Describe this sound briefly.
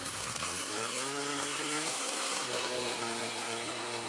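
Chevy II Nova drag car's engine running rough and crackling.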